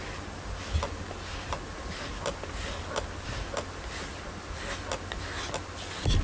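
Grooming brush stroked through a cat's coat: faint, short scratchy ticks at irregular spacing, roughly one a second. A louder knock comes near the end.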